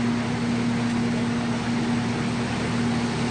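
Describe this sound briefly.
Electric-motor-driven rotary straw crusher running steadily as it shreds straw: a loud, even mechanical drone with a steady low hum through it.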